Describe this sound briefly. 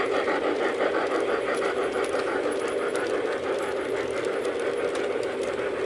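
G-scale model trains running on garden track: small electric motors and gearing whirring.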